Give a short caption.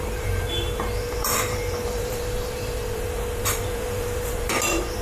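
Steel spoon clinking against a small stainless-steel bowl: light, sharp clinks spread irregularly.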